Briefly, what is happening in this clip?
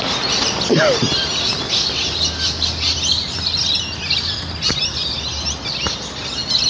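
Birds chirping.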